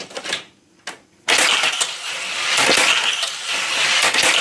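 Johnny Lightning die-cast toy cars launched and running on a plastic race track: a sudden loud clack about one and a half seconds in, then a continuous rattling rush of the cars going around the curve, with sharp clicks now and then.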